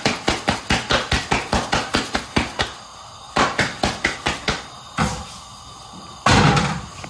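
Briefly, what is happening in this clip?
Kitchen utensils knocking and clattering on hard surfaces.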